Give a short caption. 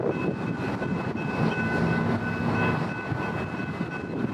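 Herzog freight cars of a passing train rolling over a grade crossing: a continuous rumble and clatter of wheels on rail, with a steady high tone held over it throughout.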